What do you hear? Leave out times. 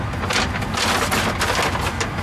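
Steady low hum of an Airbus A330-300's cabin at the gate.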